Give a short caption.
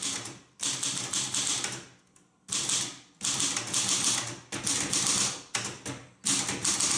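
Manual typewriter being typed on: quick runs of key strikes with the typebars hitting the paper, broken by short pauses.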